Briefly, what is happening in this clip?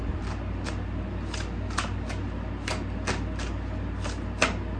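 A deck of tarot cards being shuffled by hand, an overhand shuffle.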